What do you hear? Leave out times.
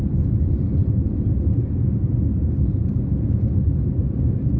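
Boeing 787-9 airliner's landing roll heard from inside the cabin: a loud, steady rumble of the aircraft running down the runway.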